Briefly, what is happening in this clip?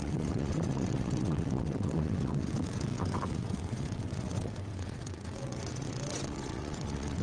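Steady low wind rumble on the microphone while riding along a paved street.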